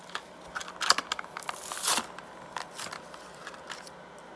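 Stiff clear plastic blister packaging and card from a 1:64 diecast car box crinkling and crackling as they are pulled apart and handled, with sharp crackles about one and two seconds in, then fewer, quieter clicks.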